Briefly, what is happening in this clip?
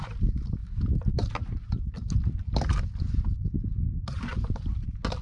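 Water splashing and sloshing in irregular bursts over a low rumble.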